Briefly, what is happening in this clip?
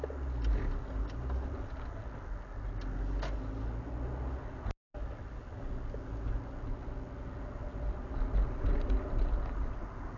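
Rover 45's engine and road noise heard from inside the cabin.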